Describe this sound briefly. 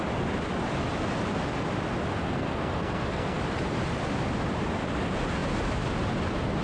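Whitewater rapids rushing around a cataraft as it runs them, a loud, steady roar of churning water.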